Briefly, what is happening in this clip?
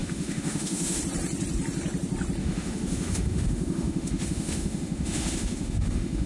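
Steady low drone of a small engine running at an even speed.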